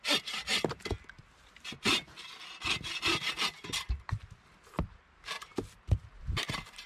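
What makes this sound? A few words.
saw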